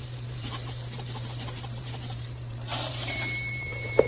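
A pot of butter, milk, cocoa and sugar at a boil, bubbling faintly over a low hum. About three seconds in, a timer gives one high, steady beep lasting about a second, signalling that the one-minute boil is done, and a sharp knock follows just after.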